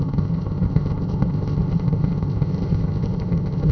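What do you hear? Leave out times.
Engine of the vehicle carrying the camera running steadily under way, heard from on board, with its pitch rising slightly a few times.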